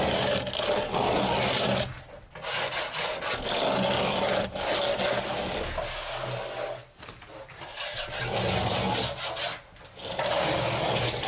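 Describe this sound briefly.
Plastering tools scraping and rubbing over a plaster wall in repeated strokes, with a few short pauses.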